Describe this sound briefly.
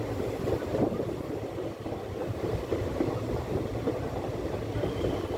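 Passenger train running, heard from inside the coach: a steady rumble of wheels on the rails, with many irregular clicks and knocks.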